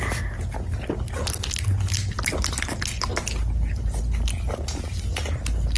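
Newborn Shiba Inu puppy mouthing and licking a person's hand, a run of small wet clicks and smacks, rooting at the hand as if to nurse.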